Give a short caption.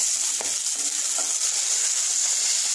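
Hot mustard oil sizzling steadily in a non-stick frying pan as fried rohu fish pieces are lifted out, with a few faint knocks of a wooden spatula against the pan.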